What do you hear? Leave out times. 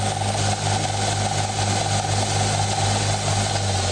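Combination bench grinder and belt sander running with no work against it, a steady motor hum under belt hiss.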